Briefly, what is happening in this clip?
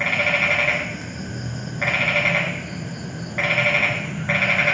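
Frogs calling.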